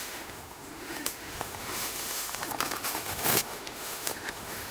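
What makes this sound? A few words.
footsteps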